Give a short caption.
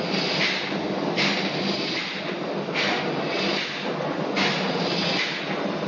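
Engine-room machinery noise around a Bilgmon 488 bilge alarm.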